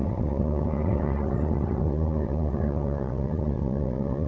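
A steady low rumble of outdoor background noise, with a faint hum.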